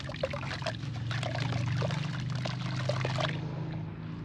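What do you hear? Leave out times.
Moulded cylinders of gritty dirt crumbled by hand into a basin of water: a continuous pattering and splashing of crumbs and grit dropping into the water, dense with fine crackles and broken by a few short pauses.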